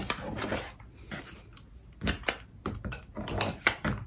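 Rotary cutter rolling along the edge of an acrylic quilting ruler, slicing through a fabric block on a cutting mat, then a few light clicks and taps as the tools are handled.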